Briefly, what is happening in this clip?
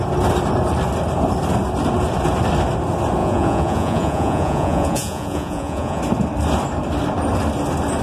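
Ride inside a city transit bus with a Cummins Westport ISL G natural-gas engine and Allison B400R automatic transmission, heard while the bus is under way.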